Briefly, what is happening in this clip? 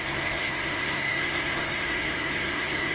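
A 21 V cordless hammer drill in its concrete mode, boring into a concrete block. It runs loud and steady throughout.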